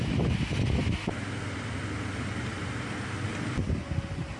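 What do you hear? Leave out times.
Handling noise.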